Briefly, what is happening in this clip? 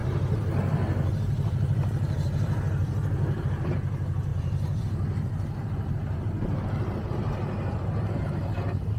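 A full-size SUV's engine runs steadily under load as it plows snow with a front V-plow and a rear drag plow. Mid-range scraping and rushing noise from the blades pushing snow over the pavement swells and fades over the drone.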